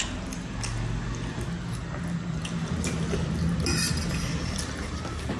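Occasional light clinks of cutlery against dishes, the clearest near the start and about three and a half seconds in, over a low steady hum.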